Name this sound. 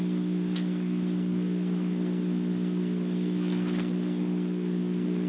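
electrical hum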